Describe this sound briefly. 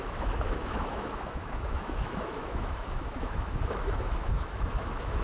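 Wind buffeting the microphone.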